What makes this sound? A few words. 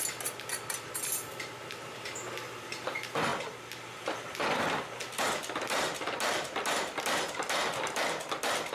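power hammer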